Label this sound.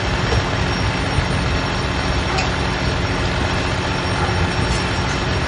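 fire engine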